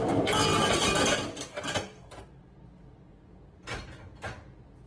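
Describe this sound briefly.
Dishes, cups and cutlery clattering and clinking in irregular bursts as they are handled in a stainless steel sink and loaded into a dishwasher rack.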